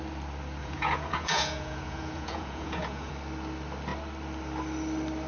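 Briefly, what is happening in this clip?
SDLG mini excavator's diesel engine running steadily under hydraulic digging load, its drone swelling slightly now and then as the arm and bucket work the soil.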